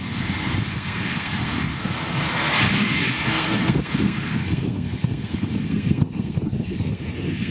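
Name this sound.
airplane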